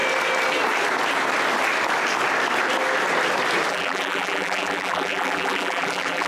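Audience applauding, a steady dense clapping that holds at one level.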